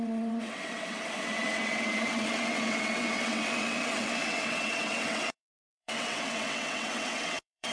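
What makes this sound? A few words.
jet engine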